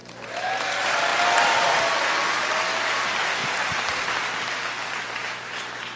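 Audience applauding. The clapping swells in the first second or so, then slowly dies away.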